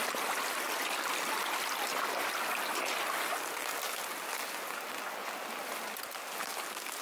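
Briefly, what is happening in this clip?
Steady rush of a rocky creek flowing.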